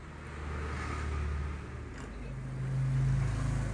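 A motor vehicle's engine running past, its low rumble swelling to loudest about three seconds in, with a single light click about two seconds in.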